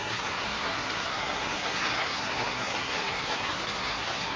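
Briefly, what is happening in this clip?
Steady rush of city street traffic heard from high above an avenue.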